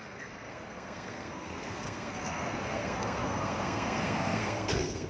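Vehicle engine and road noise heard from inside the cab as it gets under way, building steadily over several seconds, with a single sharp thump about four and a half seconds in.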